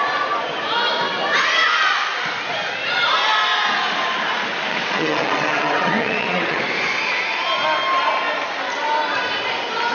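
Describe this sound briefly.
Volleyball rally on a gym's hardwood court: sharp thuds of the ball being hit and bouncing, under players' shouts and spectators cheering and calling out in repeated swells. It is all heard in a large indoor hall.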